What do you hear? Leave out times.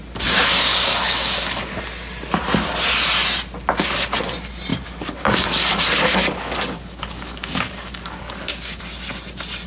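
Hands crushing and rubbing lumps of gym chalk into a bowl of loose chalk powder: soft, irregular crunching and scraping.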